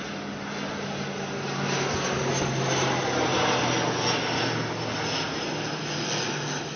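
Twin-turboprop military transport plane flying low overhead: a steady propeller drone under a high turbine whine, growing louder to a peak about halfway through and then fading as it passes, the whine dropping slightly in pitch.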